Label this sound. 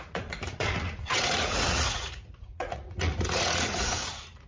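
impact wrench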